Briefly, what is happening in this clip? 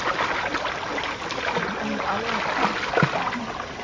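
Shallow stream running over rocks, with a few sharp splashes as hands work through the water.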